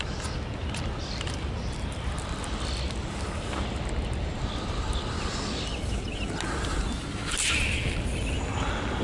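Steady low outdoor rumble with faint ticking from a baitcasting reel being cranked to retrieve a lure. A sharp click comes about six and a half seconds in and a short scuff about a second later.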